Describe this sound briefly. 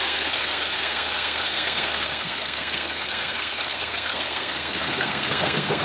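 LiuGong crawler excavator's diesel engine running steadily.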